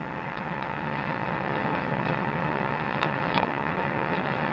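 Steady hiss of the Apollo 11 air-to-ground radio voice link, an open channel with no one talking, with a faint steady tone and a few faint ticks.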